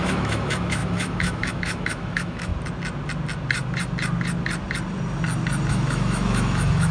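Rapid rubbing strokes, about five a second, over a steady low hum.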